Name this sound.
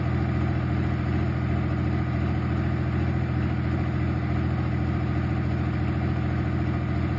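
tractor engine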